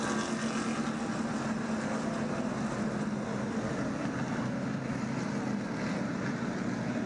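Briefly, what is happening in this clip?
NASCAR stock cars' V8 engines running down the frontstretch in a line, a loud steady blend of many engines at once.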